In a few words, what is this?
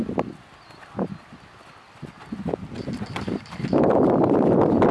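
horse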